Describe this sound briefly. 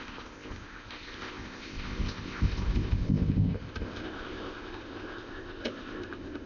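Mountain bike rolling along a dirt trail: steady tyre noise with the rattle of chain and frame.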